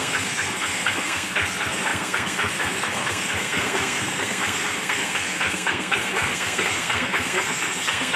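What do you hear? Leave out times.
Single-cylinder diesel engine of a two-wheel hand tractor running steadily, with a fast, even clatter.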